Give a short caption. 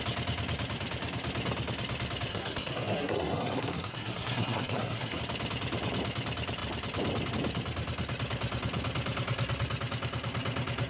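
Engine of an outrigger fishing boat running steadily.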